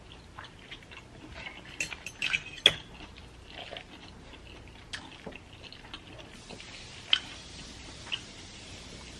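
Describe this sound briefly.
Close-up eating sounds: chewing, with a metal fork clinking and scraping against a glass bowl of noodles as it twirls them up. The small clicks are scattered.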